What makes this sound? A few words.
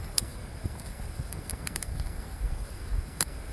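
wood fire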